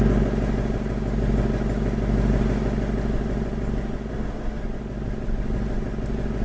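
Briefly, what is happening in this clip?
2024 Ford Mustang Dark Horse 5.0-litre V8 heard at its quad exhaust tips.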